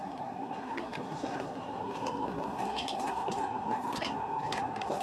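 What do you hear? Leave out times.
A steady high whine that wavers slightly in pitch, with a lower steady hum beneath it and scattered light clicks.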